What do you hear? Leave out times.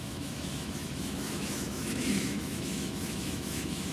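Whiteboard eraser rubbing across a whiteboard in quick back-and-forth strokes, a steady scratchy swishing as the writing is wiped off.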